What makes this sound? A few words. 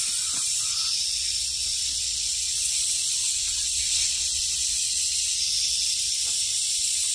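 insects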